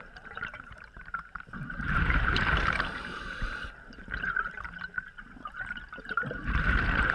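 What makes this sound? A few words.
scuba bubbles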